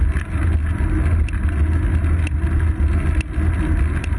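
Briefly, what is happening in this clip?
Steady loud rumble of wind buffeting and road vibration picked up by a seat-post-mounted GoPro Hero 2 on a moving bicycle, with scattered brief knocks from bumps in the pavement.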